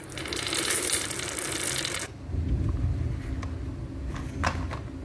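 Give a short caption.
A plastic toy dump truck being handled and rolled on a tabletop.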